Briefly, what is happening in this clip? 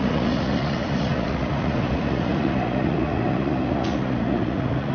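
Excavator diesel engine running steadily with a low rumble as it digs at a construction site, with a few light knocks in the latter half.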